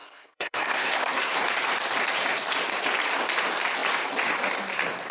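Audience applauding in welcome. The clapping starts suddenly about half a second in, holds steady, and thins out near the end.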